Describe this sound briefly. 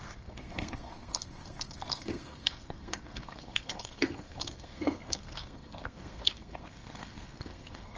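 Two people chewing and eating rice and curry with their hands close to the microphone, with many short clicks and smacks of mouths and fingers throughout.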